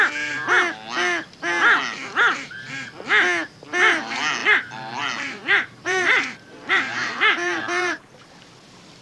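Duck calls blown in a fast run of short quacks that bend in pitch, stopping abruptly about seven and a half seconds in.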